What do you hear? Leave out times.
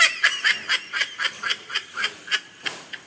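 Laughter: a quick run of repeated ha-ha sounds.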